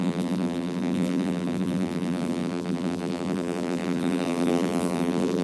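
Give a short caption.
Road traffic on a busy city street.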